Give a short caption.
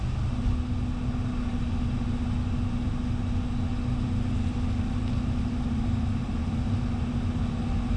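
Scania city bus diesel engine idling steadily, heard from inside the bus.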